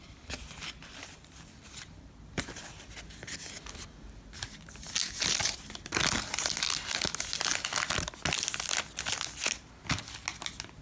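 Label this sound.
card pack wrapper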